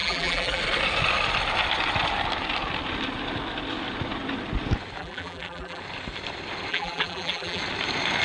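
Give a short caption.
Small live-steam Accucraft Ruby locomotive and its log cars running on garden-railway track: a steady hiss with scattered clicks of wheels on the rails.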